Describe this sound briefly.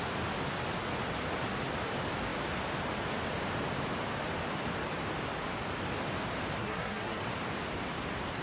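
Vøringsfossen waterfall: water falling down the cliff with a steady, even rushing noise.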